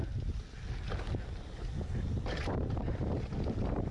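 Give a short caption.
Mountain bike rolling fast down a dirt forest trail: dense wind buffeting on the camera microphone over tyre rumble and the rattle and knocks of the bike over bumps.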